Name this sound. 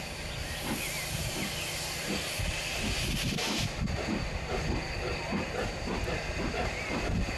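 steam locomotive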